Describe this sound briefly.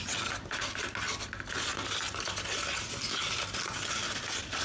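Cardstock paper petals rustling and crinkling as hands bend, press and layer them together. The sound is faint and scratchy.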